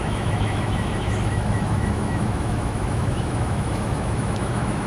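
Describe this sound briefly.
Steady low rumble of outdoor background noise, even throughout.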